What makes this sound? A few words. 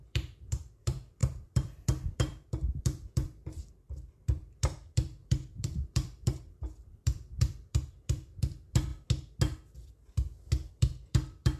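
mortar and pestle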